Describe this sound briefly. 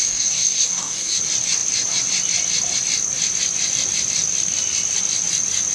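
Crickets chirping steadily: a constant high trill with a quick, even pulse.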